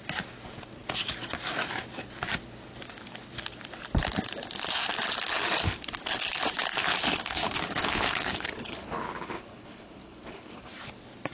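A trading-card pack wrapper being torn open by hand, crinkling loudly for several seconds from about four seconds in. A few light clicks come before it, and quieter handling of the cards follows.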